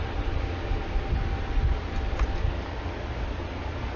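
Steady hiss with a low rumble, like a fan or air conditioner running, with a faint steady tone and a couple of faint clicks from the wrapper and paper checklist being handled.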